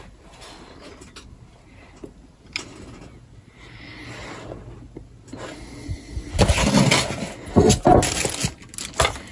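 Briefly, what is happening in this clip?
Someone puffing on a freshly lit tobacco pipe.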